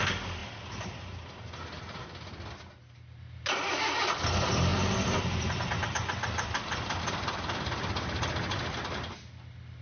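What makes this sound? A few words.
car engine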